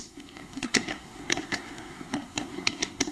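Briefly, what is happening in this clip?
Metal worm-drive hose clip being tightened with a screwdriver.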